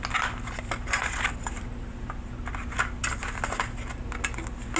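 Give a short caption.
Irregular small clicks and taps from handling a plastic golf gadget and a metal tin.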